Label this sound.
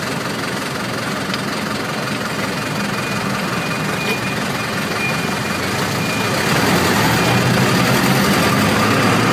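traffic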